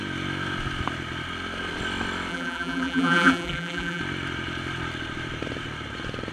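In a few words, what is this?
ATV engine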